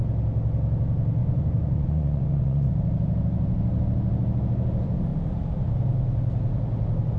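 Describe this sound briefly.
Scania P410 truck's diesel engine running under way, heard from inside the cab, its pitch shifting as the revs change.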